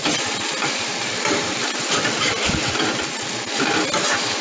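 Turkey patties sizzling steadily in hot oil in a stainless steel frying pan as they are flipped with a metal spatula. A few sharp scrapes and taps of the spatula on the pan stand out over the sizzle.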